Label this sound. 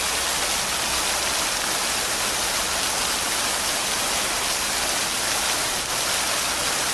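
rain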